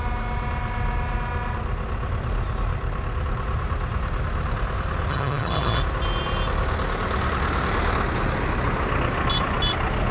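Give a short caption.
Diesel tractor engines running as a procession of tractors passes.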